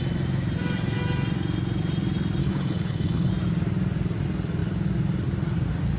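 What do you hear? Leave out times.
Steady low outdoor rumble, like distant traffic or wind, with several short high-pitched calls coming and going over it.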